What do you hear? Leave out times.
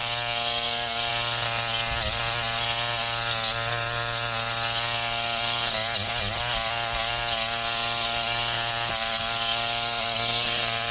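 1973 Montgomery Ward Gilson hydrostatic garden tractor's 16 hp Briggs & Stratton engine running steadily, its pitch wavering briefly a few times as it works under load.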